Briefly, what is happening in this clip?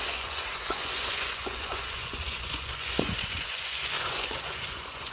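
Carrot sticks and ajwain sizzling in hot oil in a kadhai, with a steady hiss.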